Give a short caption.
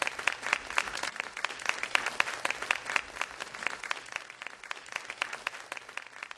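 Theatre audience applauding, a dense patter of many hands clapping that grows gradually quieter.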